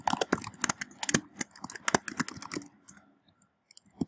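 Typing on a computer keyboard: a quick run of keystrokes for about three seconds that thins to a few faint taps near the end.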